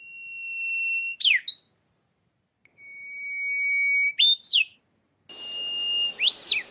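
Brownish-flanked bush warbler singing three phrases. Each phrase is a long, steady whistle that swells in loudness, followed by a quick flourish of notes sweeping up and down.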